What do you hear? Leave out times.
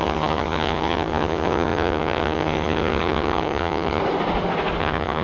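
1:24 scale model NZR Ab class steam locomotive and its freight train rolling along garden railway track with a steady rumble.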